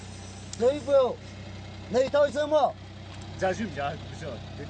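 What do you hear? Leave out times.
A car engine idling with a steady low hum, under a heated spoken argument.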